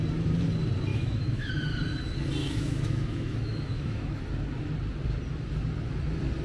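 Street traffic: car engines running close by, a steady low rumble, with a few faint high chirps about one to two seconds in.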